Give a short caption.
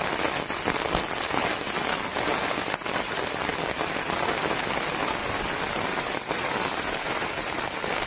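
Heavy rain falling steadily on a wet paved road and roadside grass, a dense, even hiss with a few sharper drop hits.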